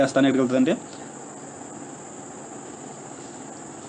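A man's voice says one word in the first second, then only a steady high-pitched whine over faint background hiss.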